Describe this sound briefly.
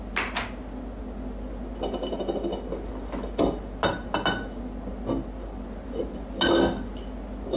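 Raw eggs being set one by one into a glass jar: scattered light clinks and taps of eggshell against glass.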